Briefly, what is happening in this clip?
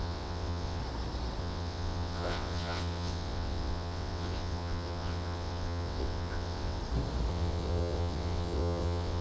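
Wind blowing over the microphone: a steady low rumble with a hiss above it.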